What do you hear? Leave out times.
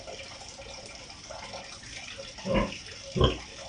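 Resting sow giving about six short grunts scattered through the stretch, two of them in quick pairs, over a steady high hiss.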